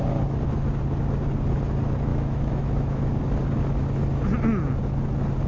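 Harley-Davidson motorcycle's V-twin engine running at a steady cruise, with wind rushing past.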